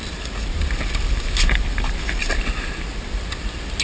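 Low, steady rumble of a Yamaha SUV jet ski running at slow troll speed, swelling a little in the middle, with a few scattered sharp clicks.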